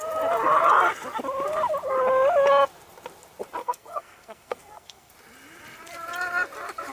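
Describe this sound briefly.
Hens giving soft, bending clucks and murmurs in two short spells while feeding.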